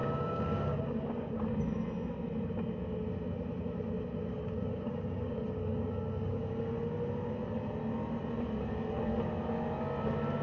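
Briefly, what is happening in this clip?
Race car's engine heard from inside the cabin while lapping a circuit, running hard under load with its pitch rising and falling as the car accelerates and slows for corners, over a steady hiss of road and wind noise.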